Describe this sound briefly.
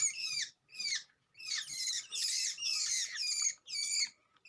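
Young long-tailed shrikes (cendet) calling in a cage.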